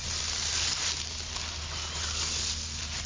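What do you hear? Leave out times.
Radio-controlled Max D monster truck crawling through dry fallen leaves: the leaves crackle and crunch under its tyres over a steady low hum from its electric drive.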